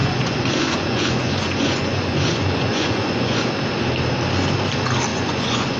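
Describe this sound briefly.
Biting into and chewing a disk of fluffy freezer frost close to the microphone.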